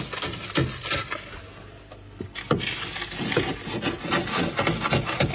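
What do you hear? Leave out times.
Thick freezer frost being scraped off with a scraper: rapid scraping strokes in long runs, broken by brief pauses.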